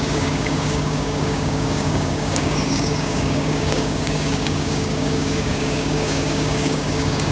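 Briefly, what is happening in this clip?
Magnet-fishing rope being thrown out and hauled back in by hand.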